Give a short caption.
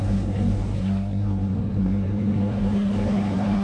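Off-road vehicle engines running loud and revving.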